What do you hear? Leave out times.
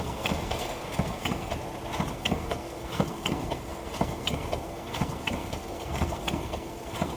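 UVA Lima vertical form-fill-seal packaging machine running as it forms doy-style stand-up bags: a dense, continuous clatter of rapid mechanical clicks and knocks over a steady hum.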